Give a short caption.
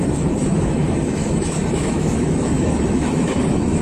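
Steady rumble and rush of a train running at speed, heard from at its open window.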